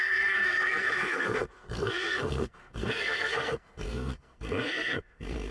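Horse whinnying: one long high call of almost two seconds, then a run of about five shorter pulses.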